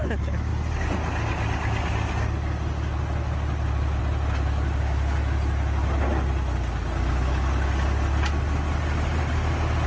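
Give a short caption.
Heavy diesel lorry engines running steadily at a low, even drone while the fruit bins are raised to tip their loads.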